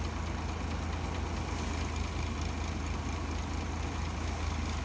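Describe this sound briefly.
A paddy threshing machine and the engine driving it, running steadily: an unchanging low drone with a noisy mechanical spread above it.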